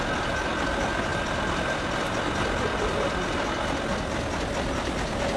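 Steady industrial machine noise with a faint high whine over it, as wood shavings are blown out of a duct into a bin.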